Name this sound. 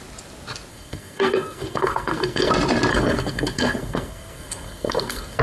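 blender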